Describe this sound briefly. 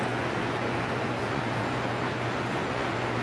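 Steady machinery hum of the Hoover Dam powerhouse's hydroelectric generators: a low, even tone under a constant rushing noise.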